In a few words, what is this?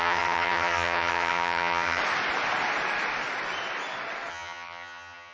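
crowd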